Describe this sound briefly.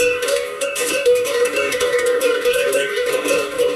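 Many livestock bells clanking and ringing together without a break, worn by a herd of horses milling about.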